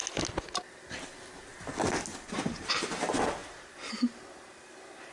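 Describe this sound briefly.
A dog scrambling and running about on carpet.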